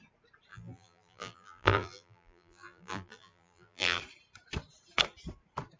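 Pages of a hardcover picture book being handled and turned on a table: scattered light taps and paper rustles, with a longer page-turn swish about four seconds in.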